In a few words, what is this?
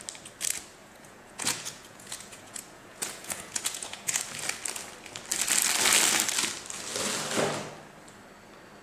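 plastic bag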